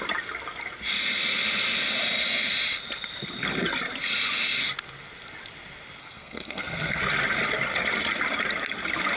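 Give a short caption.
Scuba diver breathing through a regulator underwater.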